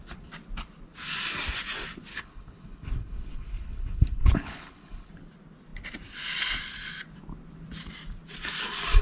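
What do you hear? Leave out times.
Hands and a steel ruler rubbing and sliding over a violin top in short scraping strokes.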